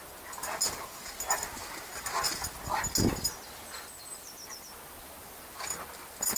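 Northern Inuit dog and Saarloos-Inuit cross play-fighting: short, scattered bursts of dog noise from their rough play, the loudest about two and a half seconds in, then a quiet spell of about two seconds before a few more bursts near the end.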